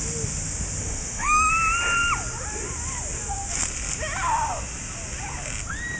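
Children's high-pitched yells while sledding, one long held yell about one and a half seconds in and another near the end, with shorter calls between, over a steady rushing noise. A single sharp click about three and a half seconds in.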